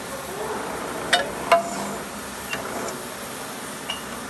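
A bent steel plate knocking against the die of a hydraulic press's bending attachment: two sharp metallic clinks close together about one and a half seconds in, over a steady background noise.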